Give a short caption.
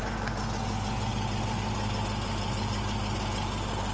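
2018 Dodge Charger SRT Hellcat's supercharged 6.2-litre Hemi V8 idling steadily, heard from outside the car beside the front fender.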